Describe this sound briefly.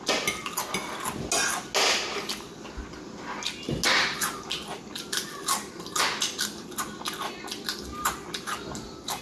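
Close-up eating sounds: ridged potato chips crunching and chicken being chewed, with wet mouth noises and a fork clinking on a ceramic plate, as irregular sharp crackles and clicks.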